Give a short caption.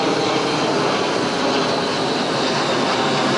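Loud vehicle noise in two cut segments.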